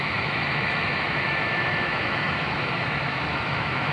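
Airbus A320's twin IAE V2500 turbofan engines running steadily as the airliner sits on the runway at the start of its takeoff: a high steady whine over a low rumble.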